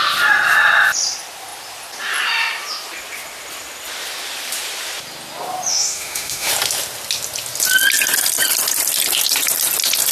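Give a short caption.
A run of short outdoor clips with scattered chirps and calls.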